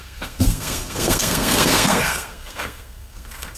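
A knock, then about two seconds of rustling and scraping from the packed inflatable catamaran's heavy fabric carry bag being handled.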